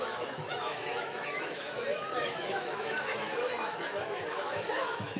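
Audience chatter: many voices talking over one another at once, with no single voice standing out.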